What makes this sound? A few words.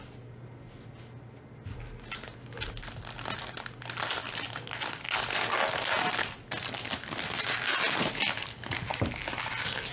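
card pack wrapper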